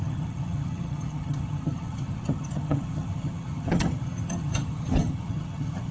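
A few short knocks as the stainless steel bars holding the rusty vise are set back down on the plastic electrolysis tub; the two loudest come about three and a half and four and a half seconds in. A steady low hum runs underneath.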